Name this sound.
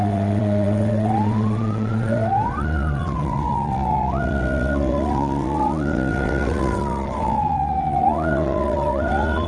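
siren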